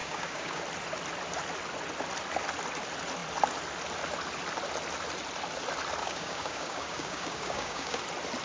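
A shallow stream trickling and babbling over pebbles and rocks, a steady rush of water with small splashes and ticks. A single brief, louder tick comes about three and a half seconds in.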